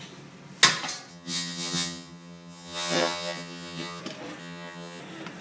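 Stainless steel ladle clinking and scraping against stainless steel bowls while scooping sweet corn kernels: a sharp clink a little over half a second in, a few knocks a second later, then a scrape.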